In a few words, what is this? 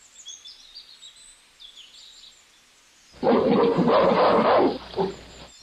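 gorilla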